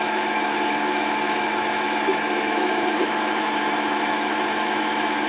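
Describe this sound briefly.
Intelitek Prolight CNC turning center cutting an aluminium workpiece.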